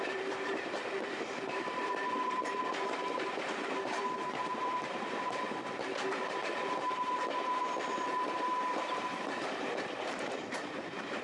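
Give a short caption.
Heritage diesel train running, heard from an open carriage window: a steady rumble with the wheels clicking over the rail joints.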